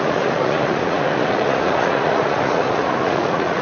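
Steady background chatter of a crowded trade-show hall, many voices blurred together with no single voice standing out.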